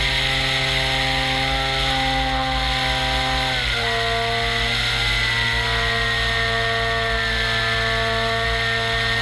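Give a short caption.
Model airplane's engine and propeller running steadily at high power, heard from on board with wind rushing past.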